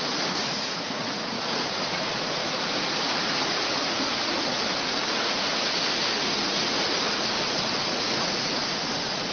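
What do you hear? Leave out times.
Sea surf washing onto the shore.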